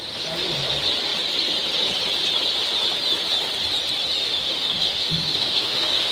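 Hundreds of Sonali chicks peeping together in a dense, continuous high-pitched chorus that grows a little louder about half a second in.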